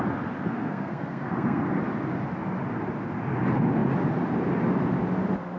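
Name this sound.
pod car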